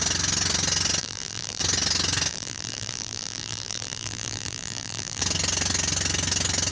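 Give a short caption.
Engine of a motorised outrigger boat (bangka) running steadily while under way, an even, unchanging note.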